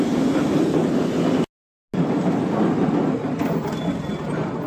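Loud, steady noise of busy road traffic with no clear single vehicle standing out. About one and a half seconds in, it cuts out completely for under half a second, then resumes.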